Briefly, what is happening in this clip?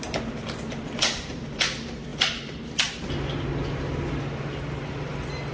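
Commercial donut-making machinery running.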